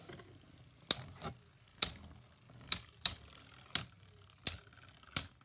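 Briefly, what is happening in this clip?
Two Beyblade spinning tops, Cursed Satan and Union Achilles, running in a plastic stadium.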